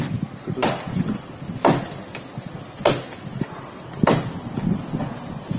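Hand chopping into a tree trunk: four sharp, clean strokes about a second apart, with lighter knocks in between. There is no chainsaw.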